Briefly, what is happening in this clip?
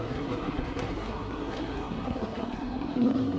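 KTM motorcycle engine under way, revving up and easing off over and over, its pitch rising and falling with a few brief throttle-offs.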